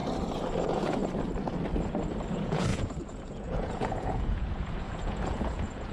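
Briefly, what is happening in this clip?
Hardtail mountain bike rolling fast over a rough dirt forest trail: tyres running on the ground.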